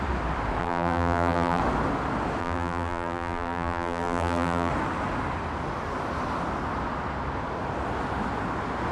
Lemsdorfer Weg, Magdeburg, Germany - Traffic in highway underpass
Recorded with a Tascam DR-07, cold weather, rush hour traffic.
Sachsen-Anhalt, Deutschland, 3 December, 15:30